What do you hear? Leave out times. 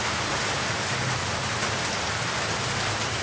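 Steady rain falling on leaves and wet ground, an even hiss.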